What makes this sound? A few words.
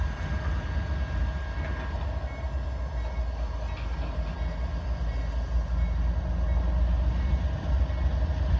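train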